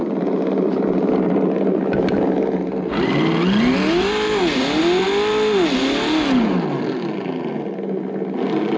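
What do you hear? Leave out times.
Reely V8 sound module's loudspeaker playing a simulated V8 engine.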